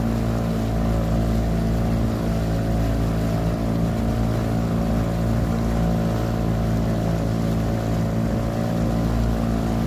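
Small boat's outboard motor running steadily under way, with the rush of the wake and water along the hull.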